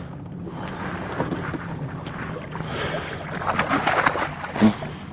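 Choppy lake water lapping and slapping against a fiberglass bass boat's hull over a steady low hum. The slapping grows more frequent and louder in the second half, with one heavier slap near the end.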